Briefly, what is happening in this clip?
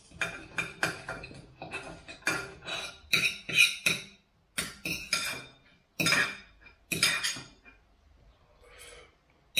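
Knife and fork clinking and scraping against a dinner plate while cutting up a meal. A quick run of sharp, ringing clinks, a short lull.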